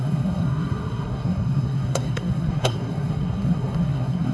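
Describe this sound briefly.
Steady low droning hum.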